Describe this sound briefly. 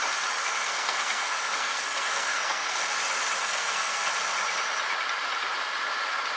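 Homemade metal lathe running under a cut, taking a 2 mm-deep pass on a metal shaft: a steady, loud hiss of the motor, drive and cutting with a few high whining tones, and no chatter.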